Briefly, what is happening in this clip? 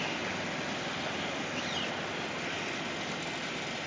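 Miniature park train locomotive running as it drives away, its noise fading steadily.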